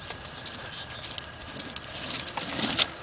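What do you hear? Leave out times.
Mountain bike rolling over a packed dirt pump track.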